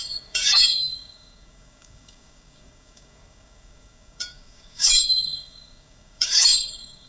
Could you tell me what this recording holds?
Sharpening a knife
Recorded with zoom H4N
sharpening, blade, kitchen